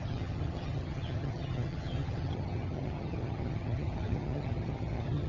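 Wind buffeting the microphone over the steady rush of a fast-flowing, flooded river.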